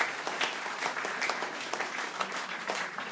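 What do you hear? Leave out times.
Audience applauding: many hands clapping together in a dense, steady patter.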